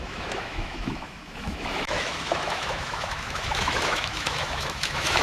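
Small waves lapping on a sandy beach. About halfway through, a Labrador joins in, splashing as it runs through the shallows.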